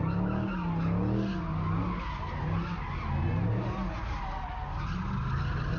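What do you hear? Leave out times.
A car doing donuts: its engine revs up and down over and over while the tyres squeal without a break.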